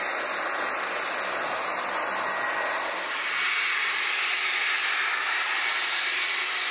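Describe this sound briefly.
Airliner jet engines running at high power on departure, loud and steady.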